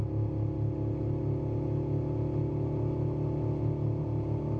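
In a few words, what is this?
outboard motor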